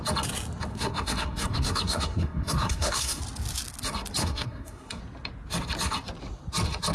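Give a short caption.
The squared-off spine of a Mora knife scraped repeatedly down a ferrocerium rod: a run of short, irregular rasping strokes, each one throwing sparks onto a small pile of fatwood scrapings to light it.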